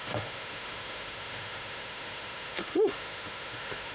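A sharp tap about a third of a second in, then about three seconds in a short, high call that rises and falls in pitch, the loudest sound.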